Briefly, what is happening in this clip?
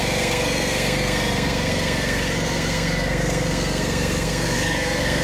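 Motor of a fibre fishing boat running steadily under way, a loud continuous chugging drone.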